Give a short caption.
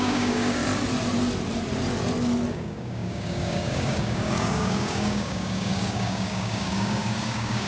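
A pack of factory stock race cars running under throttle on a dirt oval, many engines sounding at once.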